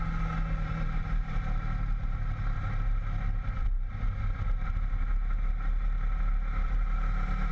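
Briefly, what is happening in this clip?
Honda VFR800 V-TEC's V4 engine running steadily on the move, heard from the bike itself along with the rush of the ride.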